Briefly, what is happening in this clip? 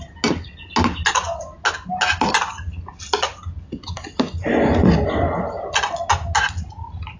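Metal spoon and fork clinking and scraping against a ceramic plate while eating rice and eggs: about a dozen sharp, irregular clicks.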